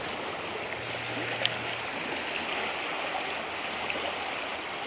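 Steady rushing of a fast-flowing river running over riffles. A single sharp click sounds once, about one and a half seconds in.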